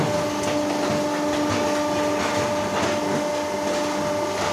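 Concrete block making machine running: a steady motor hum with irregular rattling and knocks from its steel frame and mould.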